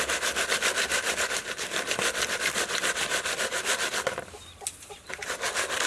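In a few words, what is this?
bowl shaking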